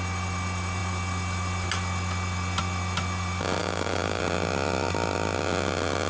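ExcelStor Technology CT210 10.2GB hard drive spinning with a steady hum, with a few single sharp clicks. A little over three seconds in it suddenly breaks into loud, continuous rapid head seeking as the hdmotion test sweeps the actuator back and forth across the platters.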